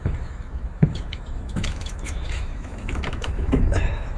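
Irregular light clicks and knocks from a person shifting about and sitting down on a sailboat's deck, with a sharper knock about a second in and another near the end, over a low rumble.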